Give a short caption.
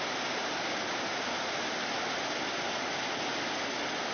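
Waterfall plunging into a rocky pool.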